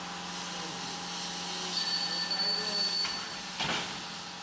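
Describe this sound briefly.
DST-40C ice cream cone baking machine running with a steady hum while its moulds are worked by hand.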